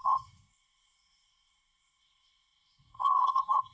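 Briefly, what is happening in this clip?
Zebra dove (perkutut) singing.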